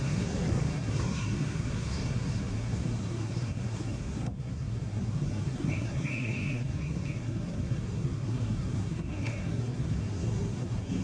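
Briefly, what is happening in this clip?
Dense motorbike and car street traffic heard from within it: a steady rumble of engines and tyres.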